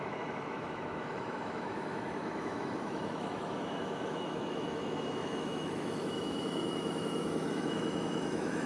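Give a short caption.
Steady din of a busy exhibition hall with the thin whine of radio-controlled model trucks' electric drives.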